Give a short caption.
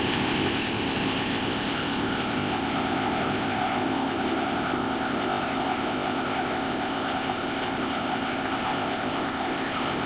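Diesel engines of a Doosan DX225LCA and a Komatsu PC200 excavator running steadily. The first part carries a strong low hum.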